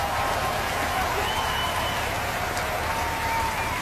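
Steady outdoor background noise, an even hiss over a low rumble, with a few faint thin tones drifting over it.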